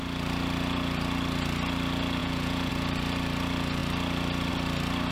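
Small petrol engine of a portable water pump running steadily, drawing water from the creek through its hose.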